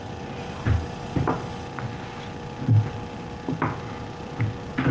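Light, scattered knocks and clicks as small metal parts and tools are handled, picked up and set down, about seven in a few seconds, over a faint steady hum.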